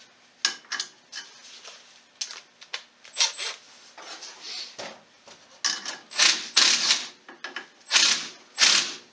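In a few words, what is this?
ratchet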